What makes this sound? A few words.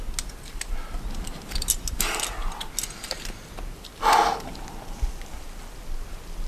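climber breathing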